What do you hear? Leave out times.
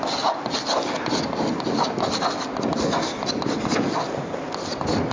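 Chalk tapping and scratching on a blackboard as a line of words is written: runs of quick sharp clicks and short scrapes.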